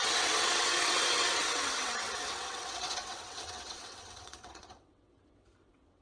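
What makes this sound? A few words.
blender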